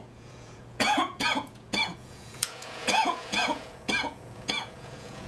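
A man coughing repeatedly, about nine short, harsh coughs in loose clusters, after inhaling a dab of cannabis concentrate.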